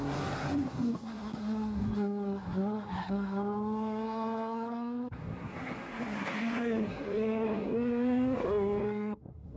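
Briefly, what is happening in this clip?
Rally cars at full throttle: the engine note climbs in each gear and drops sharply at every upshift. The sound breaks off abruptly a few times as one car's run gives way to another's.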